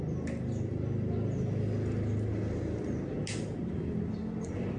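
A steady low mechanical hum throughout, with three light, sharp taps of a utensil against a bowl about half a second, three and a half seconds and four and a half seconds in, while floured pork cutlets are dipped in beaten egg.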